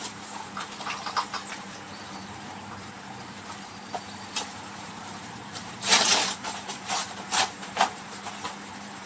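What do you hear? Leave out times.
Steel tongs and lifting tools clanking against a small backyard foundry furnace and its crucible as the crucible of molten aluminium is lifted out for the pour.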